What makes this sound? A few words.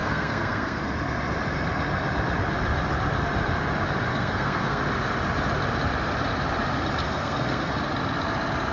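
truck engine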